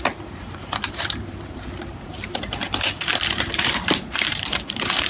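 Plastic packaging crinkling and crackling as a squishy toy is pulled out of its wrapper: a few scattered clicks at first, turning into dense crackling about halfway through.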